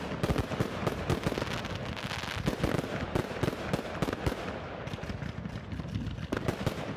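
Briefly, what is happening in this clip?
Aerial fireworks going off in a continuous barrage.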